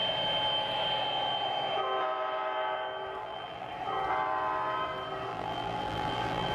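O-scale three-rail model train running past: the MTH Amtrak F40PH locomotive's onboard sound system gives two horn blasts, each about a second and a half long, over the train's steady running noise on the track.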